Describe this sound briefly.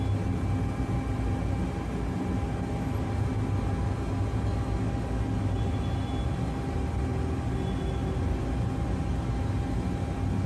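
1995 Mori Seiki ZL-35MC CNC lathe running, its spindle turning the empty chuck, giving a steady machine hum with a few brief high-pitched whines.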